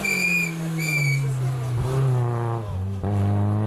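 Rally car engine working a stage: the revs fall for about two seconds, then climb, break briefly at an upshift about three seconds in, and climb again. Two short, shrill whistle blasts sound over it near the start.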